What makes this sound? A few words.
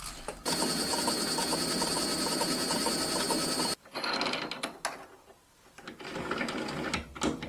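lathe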